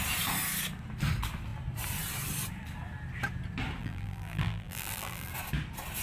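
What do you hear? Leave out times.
Aerosol brake cleaner hissing out of a spray can's straw nozzle in bursts.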